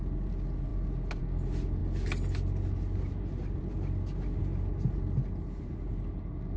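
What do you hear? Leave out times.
Car driving on a wet road, heard from inside the cabin: a steady low rumble of engine and tyres, with a few brief clicks.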